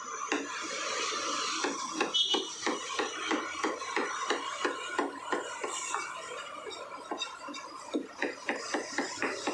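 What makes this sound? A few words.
meat cleaver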